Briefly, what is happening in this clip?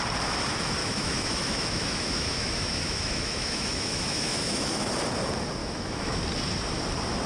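Ocean surf breaking and washing up over a stony beach, with wind buffeting the microphone.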